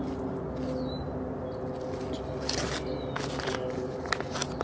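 A steady low mechanical hum, with a few short, high bird chirps over it. From about halfway through come crinkling and clicks of plastic packaging being handled.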